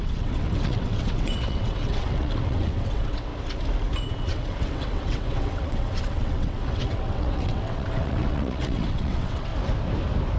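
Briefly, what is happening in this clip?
Wind rushing over an action camera's microphone on a moving bicycle, a steady low rumble, with light clicks and rattles from the ride.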